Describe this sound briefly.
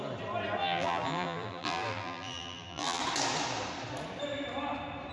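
Frontenis rally.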